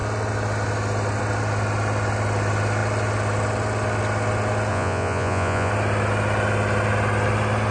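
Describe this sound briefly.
Landini Legend 115 tractor's diesel engine working steadily under load as it pulls a tine cultivator through ploughed soil.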